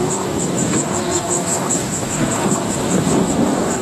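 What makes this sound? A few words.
insects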